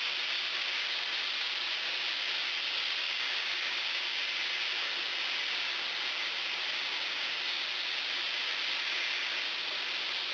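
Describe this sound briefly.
Eggplant, onions and freshly added mushrooms sizzling steadily in a hot frying pan as the sauce cooks down.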